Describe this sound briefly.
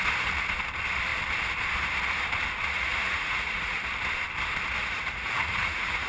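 Steady rush of wind on the microphone over continuous road noise with a low rumble, as from a camera moving along a road.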